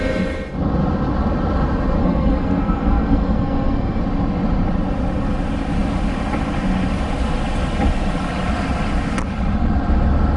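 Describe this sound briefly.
Steady running noise inside a moving trolleybus: low rumble with a faint steady motor hum.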